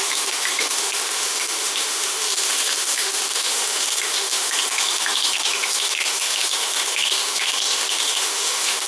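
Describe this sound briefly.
Breaded chicken nuggets shallow-frying in vegetable oil in a ceramic pan: a continuous sizzle full of tiny crackles and pops.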